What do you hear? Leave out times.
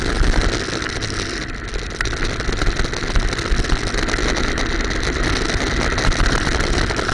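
Go-kart engine running at speed through a lap, heard onboard from the driver's seat.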